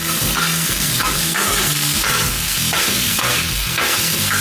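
Metal spatulas scraping and clacking on the steel Blackstone griddle top, about two to three strikes a second, as they chop and mix sliced ribeye, onions and cheese sauce. A steady sizzle of the food frying runs underneath.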